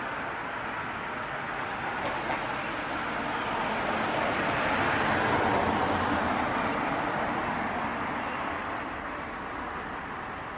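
Traffic noise from a passing vehicle: a steady rush that swells to its loudest about halfway through, then slowly fades.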